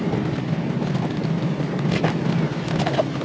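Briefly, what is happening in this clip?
Scattered clicks and knocks of a knife and a fish being handled while a fish collar is cut, over a steady low background rumble.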